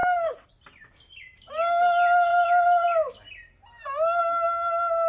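Conch shell blown in long, steady blasts of about a second and a half each, every one sliding down in pitch as the breath runs out; one blast ends about half a second in, two more follow, and a fourth starts just at the end.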